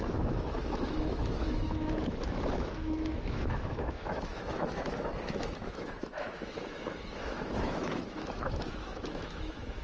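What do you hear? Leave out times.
Mountain bike descending loose, rocky singletrack: tyres rolling over rock and gravel, with the bike clattering in frequent clicks and knocks over the bumps and a low rumble of wind and rushing air.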